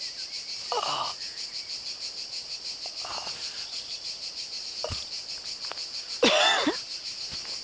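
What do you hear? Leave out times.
Insects chirring in a steady, pulsing drone.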